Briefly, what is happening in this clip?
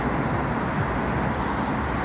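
Road traffic going by close at hand: cars and a curtain-sided lorry passing.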